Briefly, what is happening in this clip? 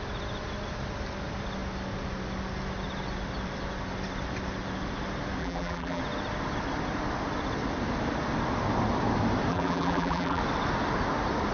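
Boeing 767-300 airliner's jet engines running at taxi power as it rolls along the taxiway, a steady rushing whine.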